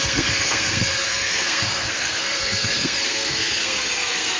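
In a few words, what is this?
angle grinder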